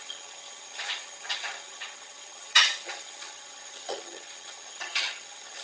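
About ten light clinks and knocks of glassware and small objects being handled on a lab bench, scattered and irregular, the loudest a sharp clack a little past halfway. A low steady electrical hum runs beneath.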